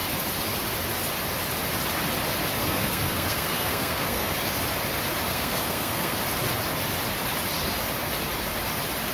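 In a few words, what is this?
rain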